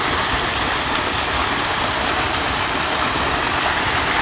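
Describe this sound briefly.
Water rushing and splashing down a small drop in a rice-field irrigation ditch: a steady, even rush of running water.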